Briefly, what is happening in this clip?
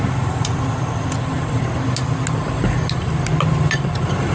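Metal spoon clinking against a ceramic bowl while a dipping sauce is stirred.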